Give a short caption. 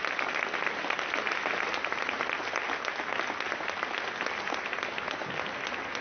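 Audience applauding.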